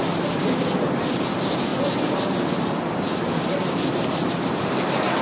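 Hand block-sanding of a cured fiberglass panel: a sanding block rubbed back and forth in quick, even strokes, knocking down resin nibs where the fiberglass seeped through. The strokes break off briefly about a second in and again about three seconds in.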